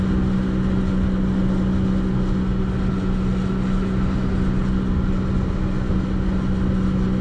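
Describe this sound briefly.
Jet ski engine running steadily at speed.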